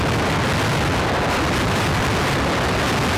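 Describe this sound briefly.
Motorcycle riding at speed, heard as loud, steady wind buffeting on a phone microphone over engine and road noise.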